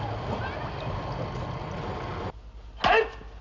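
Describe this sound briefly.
Wooden practice sword striking a bamboo trunk over and over.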